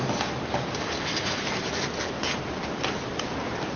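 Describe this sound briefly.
Sheet of tissue-foil origami paper being folded and creased by hand: faint, irregular crackling and crinkling with sharp little clicks as the foil is bent and pressed flat.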